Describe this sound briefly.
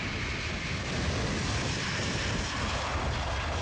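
Twin-engine Airbus A330-300 jet airliner taking off at full power.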